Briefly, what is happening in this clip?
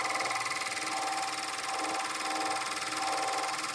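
Ricoma MT1501 multi-needle embroidery machine running at speed, sewing a running-stitch outline: a steady mechanical whir with rapid, even stitching.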